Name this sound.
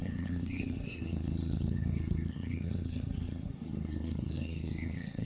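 birds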